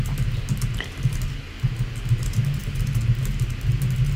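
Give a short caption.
Typing on a computer keyboard.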